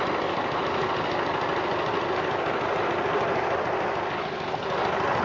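Mini rice huller driven by a diesel power-tiller engine, running at full speed while grain feeds through and milled rice pours out of the chute. It makes a loud, steady mechanical din, with a brief dip in loudness about four and a half seconds in.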